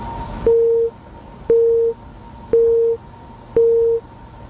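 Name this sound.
busy signal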